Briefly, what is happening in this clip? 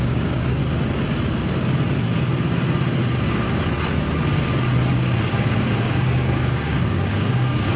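Diesel freight locomotives running.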